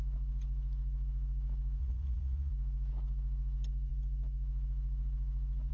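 Loud, steady low electrical hum, a mains buzz with its overtones, picked up in the recording. Faint scattered clicks of computer keyboard typing sound over it.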